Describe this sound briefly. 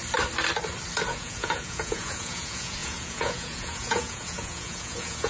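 Mussels and sliced peppers sizzling steadily in a frying pan while a wooden spatula stirs and tosses them.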